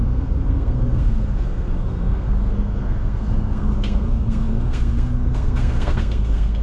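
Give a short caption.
Inside a moving double-decker bus: the diesel engine drones steadily.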